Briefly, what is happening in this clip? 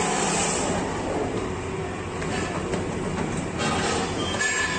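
Paper dona (bowl) making machine running, its press die repeatedly coming down to punch and form silver-laminated paper bowls with a steady mechanical clatter.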